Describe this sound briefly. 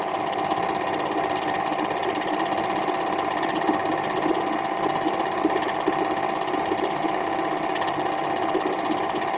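Standard 8mm cine projector running steadily: a motor hum under the rapid, even clatter of the film transport, with a few faint clicks.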